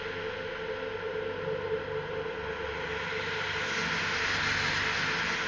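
Goa trance track intro without a beat: a steady, jet-like droning noise with a held low tone, and a hissing swell that builds about three and a half seconds in.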